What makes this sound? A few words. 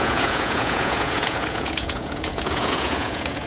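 wood pellets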